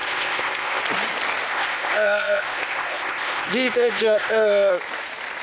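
Studio audience applauding, with a voice heard briefly over the clapping twice midway; the applause thins near the end.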